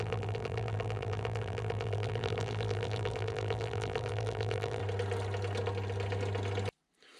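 Benchtop drill press running steadily with a small bit drilling a hole through a brass part for its retaining clip. The hum cuts off suddenly about seven seconds in, leaving only faint handling clicks.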